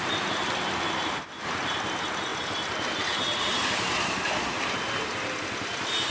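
Steady street traffic noise, with one brief sharp, very high-pitched sound about a second in.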